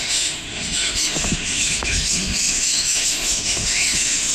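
Small birds chirping over a steady high hiss, with two short sharp clicks about a second and a half and one and a half seconds in.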